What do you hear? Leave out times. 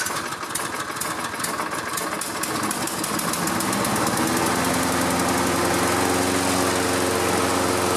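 Toro Recycler walk-behind lawn mower's small four-stroke engine being pull-started.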